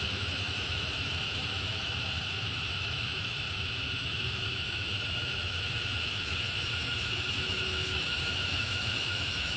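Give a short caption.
A chorus of insects keeps up a steady, high-pitched shrill drone that neither rises nor falls.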